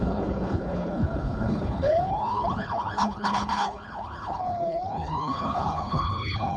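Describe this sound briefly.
Fire truck sirens.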